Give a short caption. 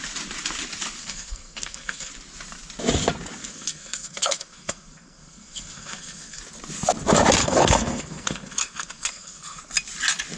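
Dry leaves rustling and camping gear knocking and clattering as it is handled, in irregular bursts.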